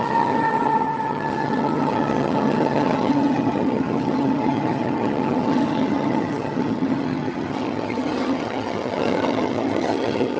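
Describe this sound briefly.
BNSF diesel freight train approaching and passing close by.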